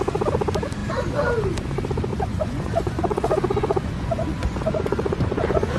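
Guinea pigs calling softly: short runs of rapid pulsed purring calls, repeated several times, with brief squeaks in between.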